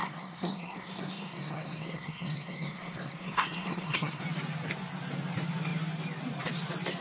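Insects droning steadily at one high pitch, over a low hum, with scattered faint clicks and rustles.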